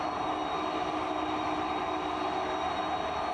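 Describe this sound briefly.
Boeing 747-400 jet engines running at taxi power: a steady jet noise with thin high whining tones over it.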